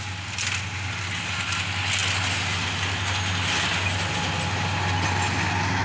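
Diesel locomotive engine running with a steady low drone as the train pulls away from the station, growing louder as it draws near.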